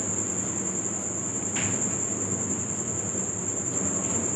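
A steady high-pitched tone runs throughout, over faint soft scraping of a steel spoon spreading mashed-potato filling across rolled-out dough.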